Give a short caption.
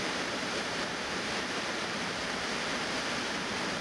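Waterfall plunging into a rock pool: a loud, steady rush of falling water.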